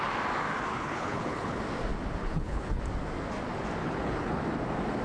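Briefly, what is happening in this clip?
Jet airliner engines running with a loud, steady roar.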